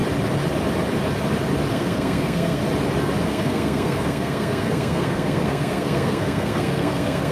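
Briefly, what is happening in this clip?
Indesit IDC8T3 condenser tumble dryer running: a steady rumble and hum from the turning drum and its motor and fan.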